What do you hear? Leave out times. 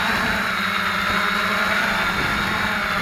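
SK450 quadcopter's four brushless motors and propellers buzzing steadily in flight, heard from a camera mounted on the frame, the pitch wavering slightly as the throttle changes.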